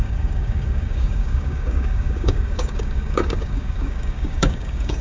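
Changan Star light truck's 1.5-litre four-cylinder engine idling with a steady low rumble, the engine running in good order. From about halfway through, several sharp clicks and knocks stand out over the idle.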